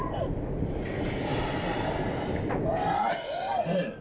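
Road and engine rumble inside a moving van's cab, with a rushing hiss for about a second and a half in the middle. Brief wordless voice sounds come at the start and again near the end.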